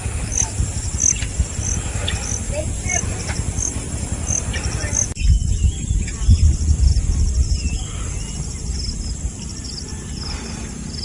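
Insects chirping in the grass, a high chirp repeating about twice a second, changing about halfway through to quicker pulsed trills. Underneath is a low rumble of wind on the microphone, loudest a little after the change.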